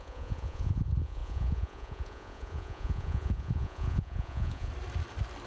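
Small electric motor of a radio-controlled bait boat whining thinly as it runs across the lake, its pitch sinking slightly, under heavy gusty wind buffeting on the microphone.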